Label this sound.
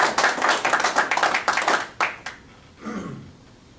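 applause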